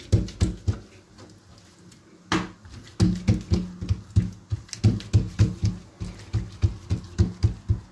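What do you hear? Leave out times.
Hands patting and pressing a stuffed, folded square of msemen dough flat on a floured work surface.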